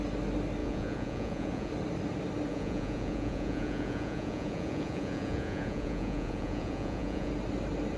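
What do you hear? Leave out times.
A standing electric multiple unit hums steadily at the platform.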